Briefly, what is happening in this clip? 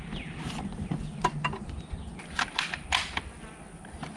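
Rifle being taken from a soft rifle bag and readied: rustling of the bag and a scattered string of sharp clicks and knocks from handling the rifle and gear.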